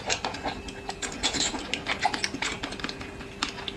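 A person biting into and chewing glazed braised pork belly: a sharp click at the start as the bite is taken, then a run of irregular wet mouth clicks and smacks.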